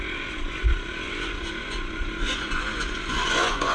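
Yamaha RT100 single-cylinder two-stroke dirt bike engine running as the bike is ridden along a trail, with a single short thump about a second in.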